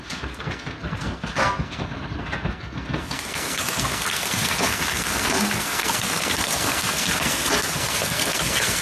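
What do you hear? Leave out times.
Heavy hail pelting down: a dense clatter of hailstones striking, with frequent louder sharp cracks.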